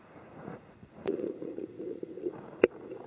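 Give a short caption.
Mazama pocket gopher moving through its burrow close to the microphone, with scraping, crunching and rustling of soil and roots. The sound comes in two stretches.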